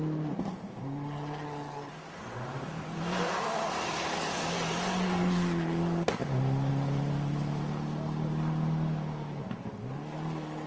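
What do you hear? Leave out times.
Rally car engines at full throttle, the engine note climbing and dropping sharply again and again as the cars shift gears on a snowy special stage.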